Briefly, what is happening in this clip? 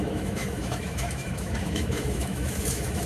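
Steady low rumble with a few faint clicks and knocks.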